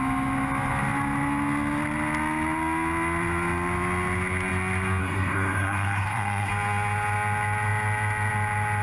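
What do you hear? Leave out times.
Motorcycle engine heard from on board while riding on track.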